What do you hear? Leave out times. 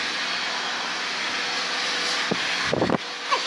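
Handheld hair dryer blowing steadily during a blow-dry, with a few short sharp knocks.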